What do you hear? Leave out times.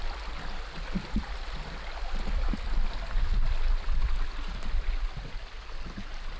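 Small rocky woodland creek running and trickling over stones: a steady rush of water over a low, uneven rumble.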